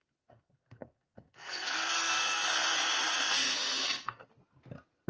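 Ryobi cordless drill driving a pocket-hole screw to join two boards, running steadily for about two and a half seconds with its pitch dropping just before it stops. Short knocks come before and after it.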